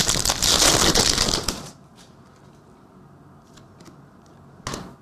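Foil trading-card pack wrapper being torn open and crinkled for about two seconds. One short rustle near the end.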